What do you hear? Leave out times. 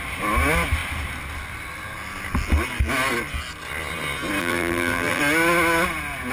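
Motocross dirt bike engine, heard from the rider's camera, revving up and down over and over as it accelerates, shifts and shuts off around the track, with scattered sharp knocks from the bike hitting bumps.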